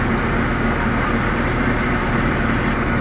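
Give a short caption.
Heavy diesel engines of a large hydraulic mining excavator and a Cat 777D haul truck running steadily as the excavator digs and loads.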